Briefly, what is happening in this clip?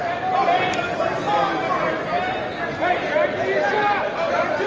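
Several voices talking and calling out at once, overlapping one another, with the echo of a large gym.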